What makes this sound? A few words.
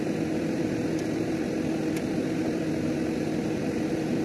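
motor hum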